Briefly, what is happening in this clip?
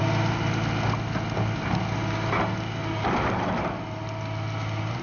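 Tracked hydraulic excavator's diesel engine running steadily.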